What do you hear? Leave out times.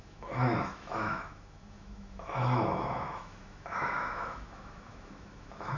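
A man groaning and sighing as he stirs in bed, five or six separate groans with short pauses between, some sliding in pitch.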